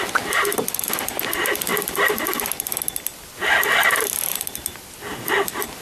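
Fishing reel clicking in quick runs as a hooked fish is fought and reeled in. The clicking breaks off briefly past the middle, then resumes more sparsely.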